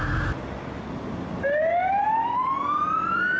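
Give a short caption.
UK fire engine sirens. A slow wail rises and falls.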